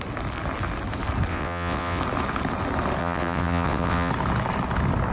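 Pickup truck straining to tow a heavily loaded trailer through deep snow: its engine working and its tyres churning. A steady rushing noise that grows a little louder.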